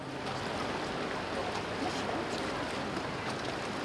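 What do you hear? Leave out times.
Motor cruiser underway: its engine running with a steady low hum under the rush of water and wind, with faint voices in the background.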